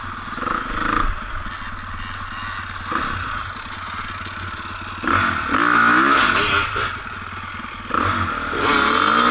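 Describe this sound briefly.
Dirt bike engine running at low revs.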